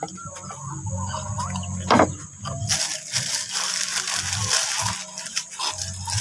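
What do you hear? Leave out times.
Stone mortar and pestle (cobek and ulekan) being loaded and worked.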